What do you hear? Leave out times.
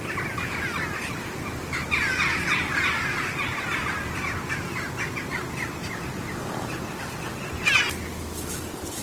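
A flock of birds calling.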